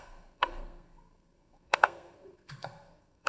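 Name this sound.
mouse and keyboard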